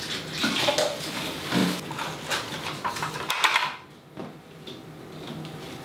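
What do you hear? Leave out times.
Water pouring from a watering can into potted plants, with repeated knocks and clinks of pots being handled and set down.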